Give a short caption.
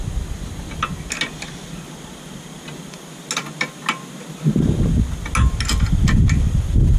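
Sharp metallic clicks and clinks of bolts, lock washers and a hand tool being worked on the back plate of a longtail engine's clutch assembly, scattered irregularly.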